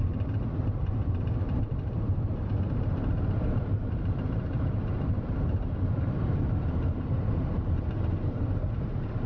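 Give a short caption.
Steady in-cab noise of a 2015 GMC Sierra 3500HD with a 6.6 Duramax diesel cruising at about 65 mph: road and tyre noise over a constant low drone.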